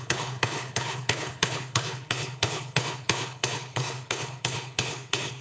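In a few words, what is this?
hammer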